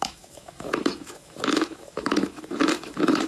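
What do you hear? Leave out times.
A person chewing a chunk of white Turkestan chalk close to the microphone.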